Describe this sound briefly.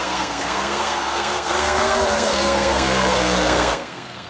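Drag race car engine at full throttle down the strip.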